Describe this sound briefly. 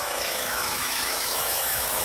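A steady engine drone with a rushing, noisy quality, slowly growing louder.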